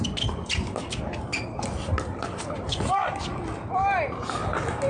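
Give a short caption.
Pickleball paddles striking the hard plastic ball, many sharp irregular pops from this and neighbouring courts, with voices and shouts of players in the background.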